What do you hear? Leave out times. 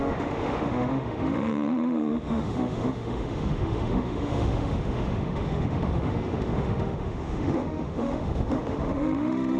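KTM 250 EXC-F single-cylinder four-stroke enduro bike engine heard on board while racing on a dirt track, revving hard with its pitch climbing and dropping again and again as the throttle is worked and gears change.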